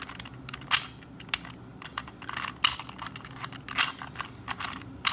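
Antique single-lever rim lock being handled and tried with a newly cut bit key: a run of irregular sharp metal clicks and clacks as the key goes into the keyhole and is worked in the lock.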